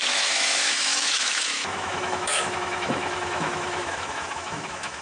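Engine of a side-by-side utility vehicle running as it drives slowly toward the listener, its pitch rising and falling gently, then settling into a low, even run. There is a single sharp knock about two and a half seconds in.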